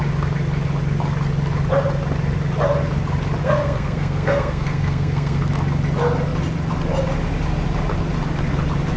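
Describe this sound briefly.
Horses' hooves striking an asphalt street in a regular beat.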